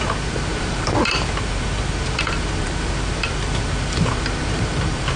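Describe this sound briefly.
A few small clicks and taps from hands working at the back of a Canon XF100 camcorder, pushing a headphone jack into its socket.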